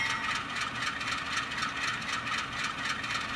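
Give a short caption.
Alco RS3 diesel engine sound from an ESU LokSound Micro decoder, played through the N-scale model's tiny 8 x 12 mm speaker, running steadily as the locomotive moves.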